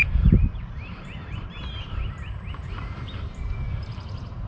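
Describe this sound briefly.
Small birds chirping and calling.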